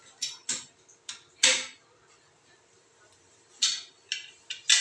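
Wrench clacking against the plastic siphon nut and ceramic toilet cistern as the nut is tightened: a few sharp knocks in the first two seconds, the loudest near the middle of them, then a quick run of four more near the end.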